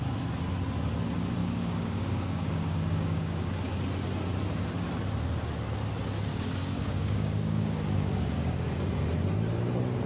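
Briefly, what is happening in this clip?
Tuk tuk engine running as the three-wheeler drives through city traffic.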